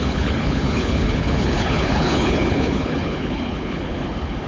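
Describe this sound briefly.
Freight train's open hopper and gondola cars rolling past close by: a steady rumble and rattle of steel wheels on rail.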